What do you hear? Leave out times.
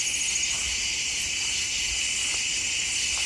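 Night insect chorus of crickets trilling steadily, several overlapping at different high pitches, one giving a quick repeated chirp.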